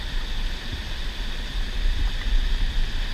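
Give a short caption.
A small forest stream rushing over bedrock cascades and chutes: a steady splashing and rushing of water, with a low rumble on the microphone underneath.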